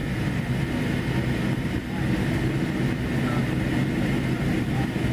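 Steady engine and airflow noise inside the cabin of a McDonnell Douglas MD-88 climbing out after takeoff, from its two rear-mounted Pratt & Whitney JT8D turbofans at climb power. A faint, steady high whine runs through the low, even rumble.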